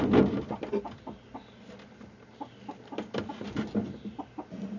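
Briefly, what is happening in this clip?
Chickens clucking while a hand rustles and crackles through dry hay and fur lining in a rabbit nesting box.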